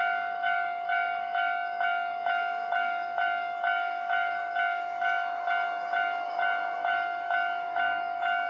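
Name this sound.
level crossing bell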